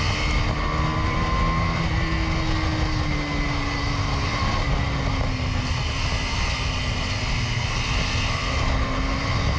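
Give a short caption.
Single-cylinder KTM motorcycle engine running at a steady cruise, its pitch drifting gently up and down, under a heavy rush of riding wind on the microphone.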